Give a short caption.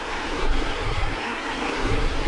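Choppy water splashing around a kayak being paddled.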